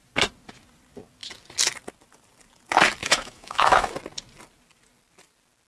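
Foil trading-card pack wrapper being torn open, crinkling in a few short faint bursts, the loudest about four seconds in, after a sharp click about half a second in.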